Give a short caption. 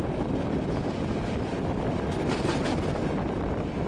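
Passenger train running, heard from beside an open carriage window: a steady rumble of wheels on rail mixed with wind.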